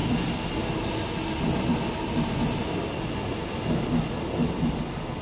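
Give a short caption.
Seoul Subway Line 7 7000-series electric train pulling out, its motors whining up in pitch as it gathers speed.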